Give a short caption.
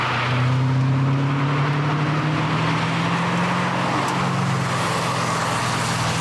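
BMW 540i (E34) 4.0-litre V8 engine pulling hard, the revs climbing again and again through the gears with drops between.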